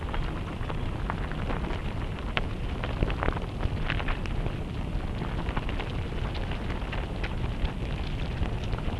Landgoed Denk en Werk, Spankeren, Netherlands - Anthill in Bockhorsterbos
Anthill recorded with two hydrophones.